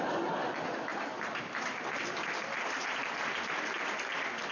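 Large audience applauding: many hands clapping in a dense, even stream that swells in at the start and holds steady.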